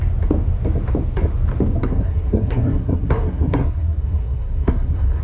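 Hands and a plastic squeegee working a vinyl decal onto a plastic ATV fender: a run of irregular short scrapes, crinkles and taps, over a steady low rumble.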